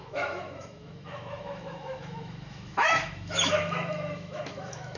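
Lhasa Apso barking in short outbursts, the two loudest barks coming in quick succession a little past halfway.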